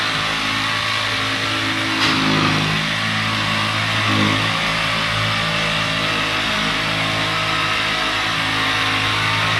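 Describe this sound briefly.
Cordless power cutting tool running continuously as it cuts a line through a plasterboard radiant ceiling panel: a steady motor whine mixed with rough cutting noise, its pitch shifting as it takes load.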